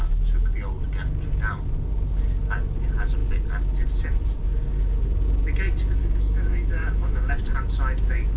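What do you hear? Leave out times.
Steady engine and road rumble heard inside a moving vehicle, with indistinct voices chattering over it.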